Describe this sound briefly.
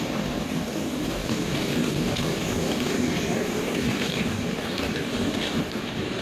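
00 gauge model train running on the layout: a steady whirr with frequent small clicks as the wheels run over rail joints and points.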